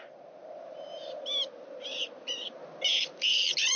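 Rat squeaking: a series of short, high-pitched squeaks that come louder and closer together toward the end, over a faint steady low drone.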